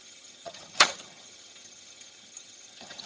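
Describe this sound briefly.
A knife slicing through a raw potato.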